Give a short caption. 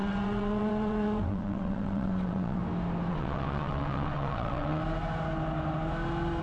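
Race car engine heard from inside the cockpit, running hard at speed: its pitch climbs steadily.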